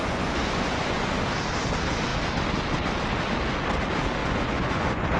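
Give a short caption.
Steady wind rushing over the microphone of a motorbike moving at highway speed.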